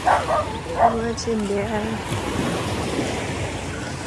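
Steady wash of small surf on a sand beach, with wind on the microphone. In the first two seconds come a few short calls with wavering pitch, the loudest sounds, from a voice or animal off to the side.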